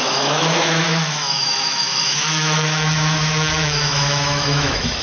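ModalAI Sentinel quadcopter's four electric motors and propellers spinning up with a rising whine as it lifts off, holding a steady hum while it hovers briefly, then changing pitch near the end as it sets down.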